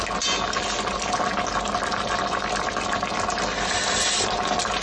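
Tomato and white bean stew simmering in an enamelled Dutch oven, a steady soft bubbling. About half a second in there is a single light clink as the tasting spoon touches the pot.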